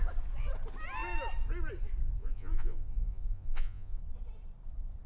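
Shrieks and laughter of a family jumping into a small inflatable paddling pool, with water splashing; the squeals are loudest in the first couple of seconds.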